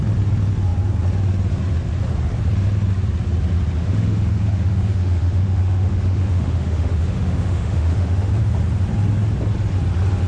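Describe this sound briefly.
ATV engine running steadily at an even low pitch, with a constant rushing noise over it.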